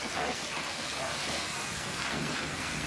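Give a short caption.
High-pressure washer jet spraying water against a stainless steel tanker shell and a truck wheel: a steady hiss of spray.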